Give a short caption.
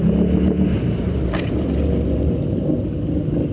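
Snorkelled ATV engine running under load through deep water, its speed rising and falling with the throttle.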